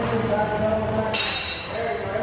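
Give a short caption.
Voices with drawn-out, sung-sounding notes over a steady low background.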